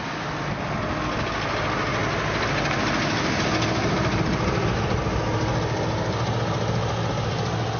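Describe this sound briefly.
Sonalika 110 HP 4WD tractor's diesel engine running steadily under load while it pulls a four-bottom moldboard plough through dry soil.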